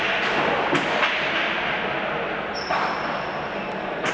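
Hard pelota ball being struck in a remonte rally: a series of sharp knocks, about six, as the ball hits the frontón wall and floor and is caught and flung from the players' wicker remonte baskets, echoing in the hall. A thin high steady tone sounds for over a second about three seconds in.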